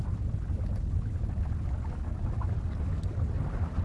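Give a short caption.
Steady low rumble of wind buffeting the microphone at the water's edge, with a soft wash of small waves against the shore rocks that swells now and then.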